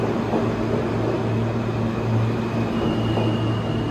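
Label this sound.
subway train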